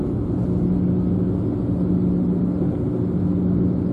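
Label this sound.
machinery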